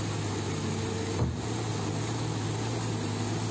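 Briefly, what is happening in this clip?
Kobelco SK200 excavators' diesel engines running steadily while the machines dig in mud.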